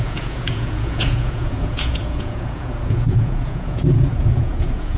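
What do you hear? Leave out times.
Small metallic clicks and scrapes of a thin screwdriver prying at the seam of a Makita DTW1001 impact wrench's metal hammer case, working it loose from the gear housing.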